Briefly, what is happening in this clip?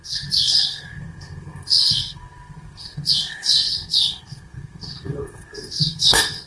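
Eggs cracked one at a time against a bowl rim.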